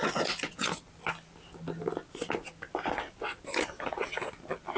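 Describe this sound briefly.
Fingers and nails picking and scraping at the sealed end flap of a small cardboard box, trying to prise it open: faint, irregular scratching and crinkling with small cracks.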